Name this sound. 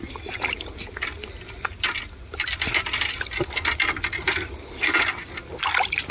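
water splashing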